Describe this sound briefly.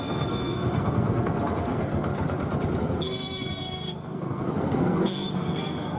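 Several people's voices talking at once by a busy street, with road traffic and motorcycles passing and a few short horn toots.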